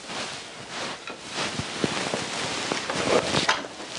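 Irregular rustling and scraping, with a few light knocks about two seconds in, from objects being handled and moved about.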